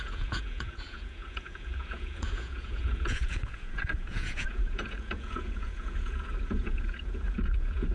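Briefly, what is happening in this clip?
Wind buffeting the microphone and water rushing along a sailing yacht's hull, with scattered knocks and taps.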